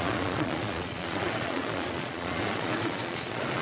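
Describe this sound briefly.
Double-stack intermodal freight cars rolling past on a curve, a steady rumble of steel wheels on rail. Brief high-pitched wheel squeals come and go throughout, from the flanges rubbing on the curved track.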